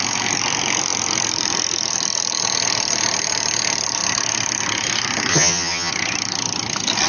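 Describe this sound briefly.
Vintage Mongoose BMX bike's spoked wheel spinning, its freewheel hub ratcheting steadily.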